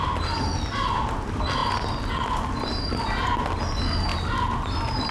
cats giardino, poreč, croatia - rain, umbrella, seagulls
rainy day, sleeping cats all over beautiful garden ...